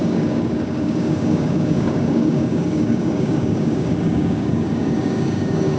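Boeing 737-700 turbofan engines at takeoff power during the takeoff roll, heard from inside the cabin: a steady, loud, deep rush with a faint steady hum on top.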